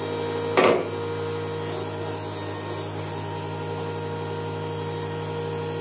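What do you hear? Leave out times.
Electric centrifugal juicer running steadily with an even motor hum while it juices beetroot.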